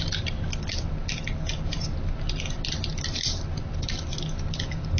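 Panini basketball trading cards flipped through by hand: a run of light clicks and slides as the card edges rub past one another, with one sharper snap about three and a half seconds in.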